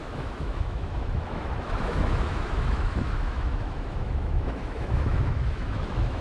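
Sea swell surging and washing against rocks, with wind buffeting the microphone in a low rumble. A louder wash of surf swells up about one and a half seconds in.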